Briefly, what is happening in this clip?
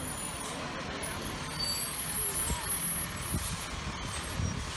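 Fire engines running steadily in the open.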